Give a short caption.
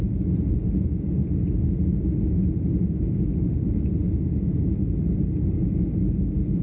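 Steady low rumble of an airliner's jet engines and rushing airflow heard from inside the passenger cabin in flight, unchanging throughout.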